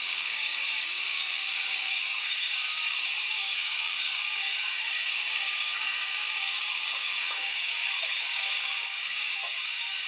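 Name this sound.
lathe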